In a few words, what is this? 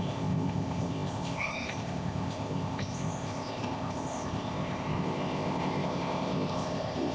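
vehicle engine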